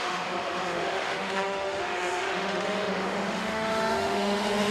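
Several Super Truck race engines running at speed in a close pack, a steady drone that grows a little louder near the end.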